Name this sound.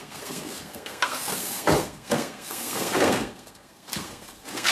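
wrapping paper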